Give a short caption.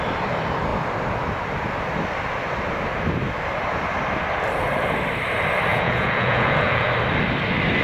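An Airbus A400M's four TP400-D6 turboprop engines on landing approach.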